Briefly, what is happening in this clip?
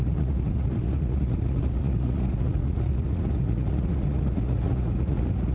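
Boeing 747-400 on its takeoff run, heard from a cabin window seat over the wing: the four engines at takeoff power and the runway rumble make a loud, steady low rumble through the roll and liftoff.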